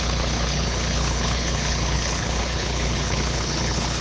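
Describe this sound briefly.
Wood-Mizer LT15 portable bandsaw mill running, its engine humming steadily while the band blade cuts through a log with a hissing sawing noise. The sound changes abruptly several times, louder in some stretches and quieter in others.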